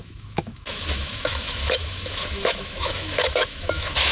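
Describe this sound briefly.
A metal spoon stirring fingerlings (omena) and tomatoes frying in an aluminium pot: repeated sharp clicks and scrapes of the spoon on the pot over a sizzling hiss that starts and stops abruptly.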